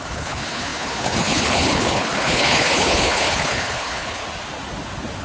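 Small surf breaking and washing up the sand, swelling to its loudest about two and a half seconds in and then easing off. Wind buffets the microphone underneath with a low rumble.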